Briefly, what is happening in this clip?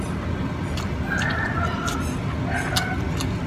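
Chickens clucking in short calls several times.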